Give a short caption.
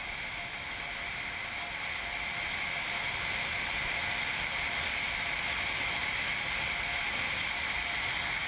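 Subaru car driving on a dirt road, heard from a camera mounted outside the car.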